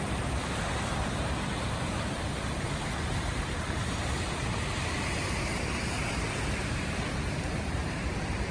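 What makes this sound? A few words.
ocean waves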